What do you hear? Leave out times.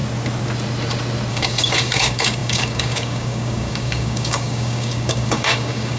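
Scattered light clicks and taps of a small Phillips screwdriver undoing the screws that hold a laptop's CPU heatsink.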